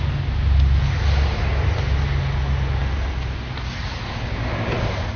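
Steady rain falling on a neighbourhood street, with scattered light ticks and a low rumble that weakens about halfway through.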